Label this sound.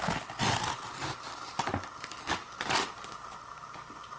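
food packaging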